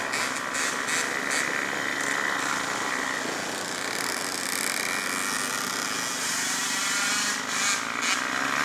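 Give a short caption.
Dirt-bike engine running under way on a rough trail, its pitch rising and falling as the throttle changes, heard from a camera mounted on the bike, with frequent knocks and rattles from the bumpy ground.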